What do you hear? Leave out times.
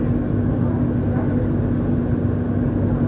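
Hong Kong Light Rail Phase III car in service: steady running rumble with a constant hum.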